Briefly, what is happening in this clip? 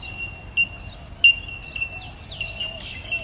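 Birds giving short, high, repeated chirps at an uneven pace.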